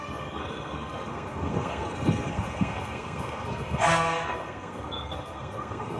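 Bus-stand traffic noise, vehicle engines running, with one short blast of a vehicle horn a little over three and a half seconds in, the loudest sound; a couple of dull thumps shortly before it.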